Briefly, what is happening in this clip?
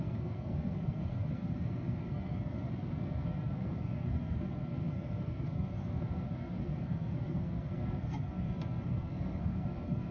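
Steady roar of jet engines and airflow heard inside the cabin of a Boeing 777-200 on descent, from a window seat over the wing, with a faint steady high whine running through it.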